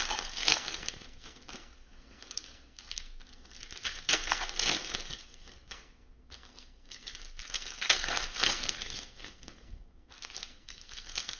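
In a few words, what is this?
foil wrapper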